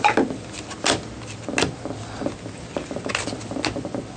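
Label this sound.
trading cards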